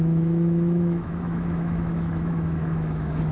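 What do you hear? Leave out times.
Alfa Romeo 75's 3.0-litre Busso V6, heard from inside the cabin, pulling in gear while driving.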